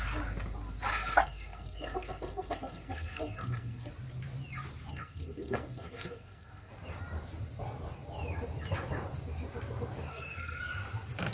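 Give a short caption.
A caged fighting cricket chirping.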